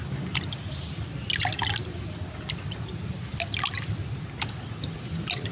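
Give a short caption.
Small amounts of fermented rice-washing water dripping and trickling from a bottle cap into a plastic bucket of water, in scattered splashes.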